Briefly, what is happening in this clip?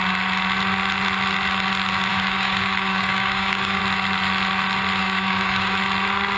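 Onboard sound of an AXN Floater Jet RC plane's electric motor and propeller in flight, running steadily under a hiss of rushing air. Its pitch dips and rises again several times as the throttle changes.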